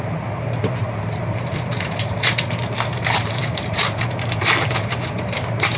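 Foil wrapper of a Panini football trading-card pack crinkling in the hands as the pack is opened: an uneven run of sharp crackles, loudest in the middle, over a steady low hum.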